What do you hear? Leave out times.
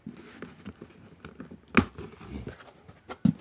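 Cardboard box being opened by hand: a utility knife scrapes and clicks as it slits the packing tape, with irregular knocks and scrapes.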